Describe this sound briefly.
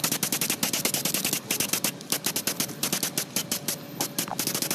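Gravity-feed air spray gun spraying paint: a steady rattling hiss of air and atomised paint, cut off briefly several times as the trigger is released and pulled again.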